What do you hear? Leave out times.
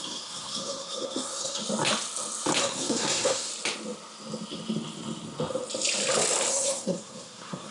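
Knife chopping strawberries on a cutting board: a quick, uneven run of sharp taps.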